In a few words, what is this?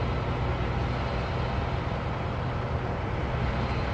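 bus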